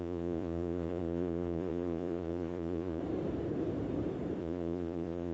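Steady rushing noise of sea surf, with no distinct wave crash standing out.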